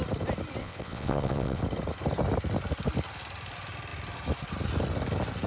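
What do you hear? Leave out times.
Motorcycle engine running as the bike is ridden, mixed with gusty wind buffeting the phone's microphone.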